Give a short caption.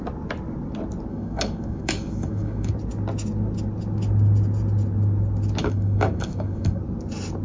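Ohuhu alcohol markers stroking and scratching across paper in short strokes.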